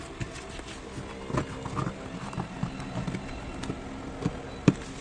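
Long-bladed tailoring scissors cutting a cardboard pattern sheet along a curve: a run of irregular snips and crunches, with a sharper click near the end.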